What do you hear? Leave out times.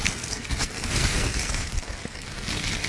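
Plastic bag and packaging crinkling and rustling unevenly, with scattered clicks, as a mirror ball is unwrapped by hand.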